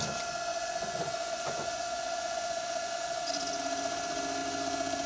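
CTV36 drill-milling machine running while milling a face of a workpiece clamped in the vise: a steady high whine, with a short knock at the start and a fast rattling added about three and a half seconds in.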